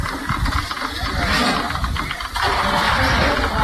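Well-digging hoist lifting a bucket of dug earth, its mechanism rattling with rapid, irregular clicking over a low rumble.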